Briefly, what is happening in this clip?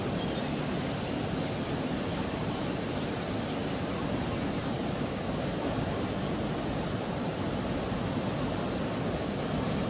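Heavy ocean surf breaking, heard as a steady, even rush of noise.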